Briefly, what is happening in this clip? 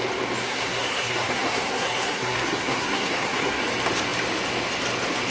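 Stepper motors of a half-scale Printrbot Simple 3D printer whirring as it prints a gear at a raised print speed. The motors hum in a regular pulsing rhythm as the print head makes short repeated moves.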